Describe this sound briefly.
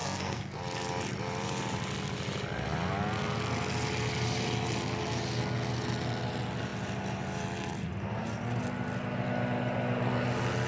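Gas string trimmer engine running at high throttle, dropping in pitch and revving back up several times as the throttle is eased and squeezed while edging grass.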